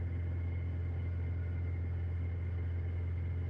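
Piper PA46 Malibu's single piston engine and propeller heard in the cabin in flight: a steady, unchanging drone.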